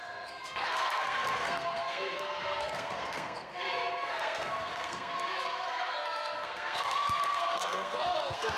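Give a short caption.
Basketball being dribbled on a hardwood court, its bounces ringing in a large hall, over a continuous mix of players' and spectators' voices.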